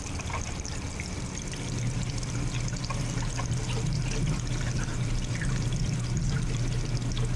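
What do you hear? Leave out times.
Water trickling and pouring steadily along a sculpture's winding water channel, with scattered small drips and a steady low hum underneath.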